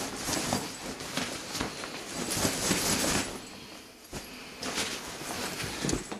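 Fabric of a Ridgeline 65-litre hiking backpack rustling and scraping as it is handled and moved about, with a couple of sharp knocks.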